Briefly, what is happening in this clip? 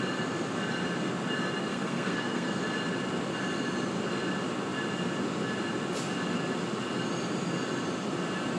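NJ Transit ALP-46A electric locomotive standing at the platform, its onboard blowers and equipment running with a steady drone and a high whine.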